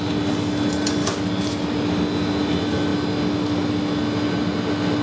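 Steady machine hum with a constant low drone, from the kitchen equipment running in a gelato lab. A few faint light taps come about a second in.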